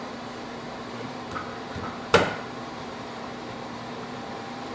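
A screwdriver worked against the stuck screw cap of a metal can of epoxy curing agent, giving one sharp knock a little over two seconds in. A steady hum runs underneath.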